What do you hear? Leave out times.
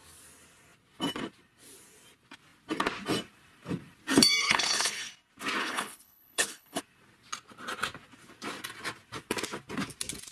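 Steel workpieces (square tube, roller chain, sprockets) knocking, clinking and scraping as they are handled on a wooden workbench, in many short irregular bursts.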